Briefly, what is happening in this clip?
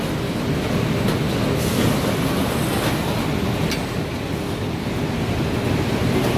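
Bobst Rapidset FFG 1232 NT RS folder-gluer line running.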